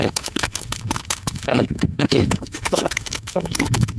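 A hand hoe (kodal) chopping and prying into cracked, sun-dried mud with wet clay underneath: a quick, irregular run of knocks and crunches as clods break loose.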